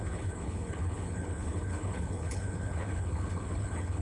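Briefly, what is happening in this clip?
Beko DPHR8PB561W heat pump tumble dryer running a Cotton Extra Dry cycle, its drum tumbling a load of towels. It makes a steady low hum with a faint high whine over it, and a few light clicks.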